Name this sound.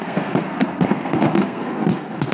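fireworks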